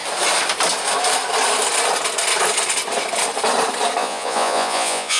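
Crepe batter being spread across a hot round crepe griddle with a wooden spreader: a steady hiss with scattered clicks and clinks.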